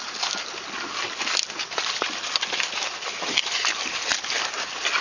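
Goats chewing and pulling at jackfruit leaves: a dense, irregular crackling of leaves being torn, munched and rustled.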